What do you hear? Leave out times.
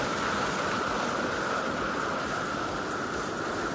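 Mountain stream water rushing over boulders into a pool: a loud, steady rush of churning white water close to the microphone.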